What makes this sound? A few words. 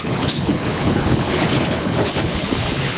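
steam locomotive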